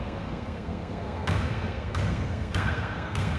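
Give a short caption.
A basketball being dribbled on a gym floor.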